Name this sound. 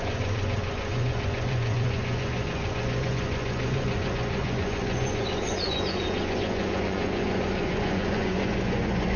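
locomotive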